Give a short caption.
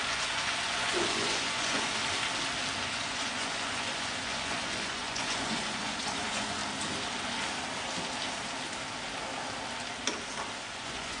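Sliced pork, potatoes, onion and carrot sizzling as they stir-fry in a pot, turned over with chopsticks.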